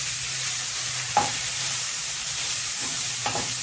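Wooden spatula stirring rice and grated gooseberry in a nonstick kadai over a steady frying sizzle, with the spatula knocking against the pan once about a second in and three times near the end.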